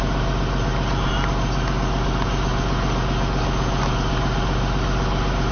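Fishing trawler's inboard diesel engine running at a steady, constant low drone.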